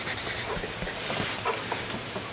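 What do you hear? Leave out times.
Tombow Mono 100 B graphite pencil writing cursive on Rhodia graph paper: a faint, whisper-quiet scratching of the soft lead.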